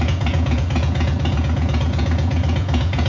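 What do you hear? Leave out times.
Harley-Davidson Heritage Softail's air-cooled V-twin, fitted with a 1550 big-bore kit and 211 cams, idling steadily.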